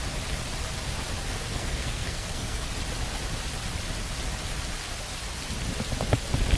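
Steady rain-like hiss of Niagara Falls' spray and falling water, under a low rumble of wind buffeting the microphone. The wind gusts grow louder and more uneven near the end.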